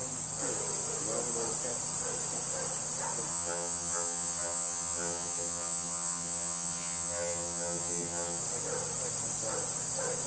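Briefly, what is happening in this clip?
Steady, unbroken high-pitched chorus of field insects in a grassy meadow.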